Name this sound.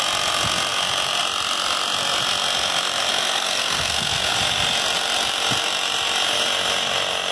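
motor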